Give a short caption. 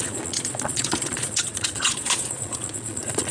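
Close-miked eating sounds: fingers squishing and mixing rice with curry gravy, giving many irregular wet, sticky clicks and smacks, with chewing mixed in.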